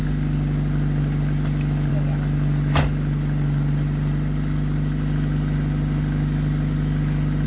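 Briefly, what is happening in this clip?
A BMW E36 coupe's engine, just started, revved several times.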